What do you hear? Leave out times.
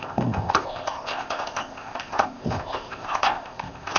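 A key turning in a door's lock cylinder and the lock being worked by hand: a run of irregular sharp metallic clicks.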